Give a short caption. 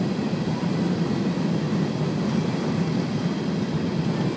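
Empty coal cars of a BNSF freight train rolling past: a steady rumble of steel wheels on rail that holds evenly throughout.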